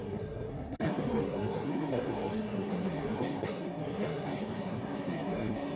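Running noise of the Rajdhani Express heard from inside the passenger coach: a steady rumble and rattle of the wheels on the rails, with a few faint clicks. It breaks off suddenly about a second in and comes back louder.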